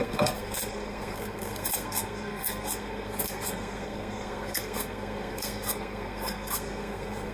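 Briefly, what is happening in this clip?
Scissors snipping through yarn to trim a pom-pom: irregular sharp snips.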